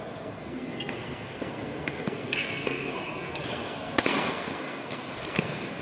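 Badminton rally: several sharp racket strikes on the shuttlecock, a second or more apart, the loudest about halfway through, with short squeaks of court shoes on the floor between them.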